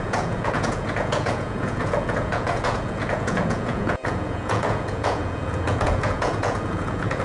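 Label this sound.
keyboard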